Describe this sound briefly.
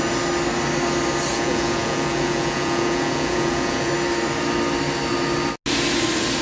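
Steady drone of running machine-shop machinery.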